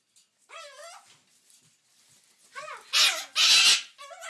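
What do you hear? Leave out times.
White cockatoo calling: two wavering, warbling calls.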